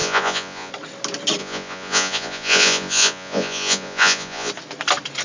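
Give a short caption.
Irregular clicks, taps and metallic clatter of hand tools and fittings as the intercooler's clips, bolts and pipework are undone in an engine bay.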